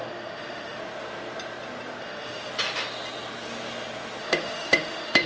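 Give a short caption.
Blacksmith's hammer striking a hot steel scroll held on the anvil.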